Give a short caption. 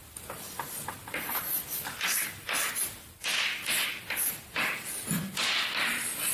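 Chalk writing on a blackboard.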